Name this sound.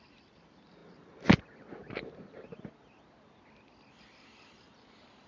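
birds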